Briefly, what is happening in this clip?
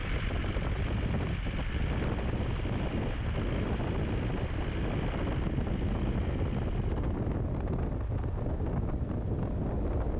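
Strong wind buffeting the microphone as a heavy, steady rumble.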